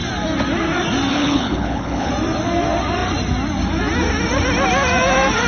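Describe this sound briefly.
Several radio-controlled racing cars' motors whining together, their pitches rising and falling as the cars speed up and slow down around a dirt track.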